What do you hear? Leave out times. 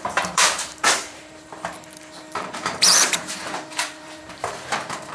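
Cordless driver running in short bursts, driving small screws through a steel barge capping flashing into the rib of a Klip Lok roof sheet, with clicks and handling knocks between screws.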